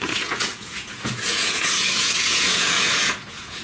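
Forged Kh12MF steel knife blade drawn slowly through a sheet of paper: a steady papery hiss for about two seconds that stops sharply, after about a second of paper rustling and crinkling as the sheet is handled. It is a sharpness check of the edge, which slices the paper cleanly into strips.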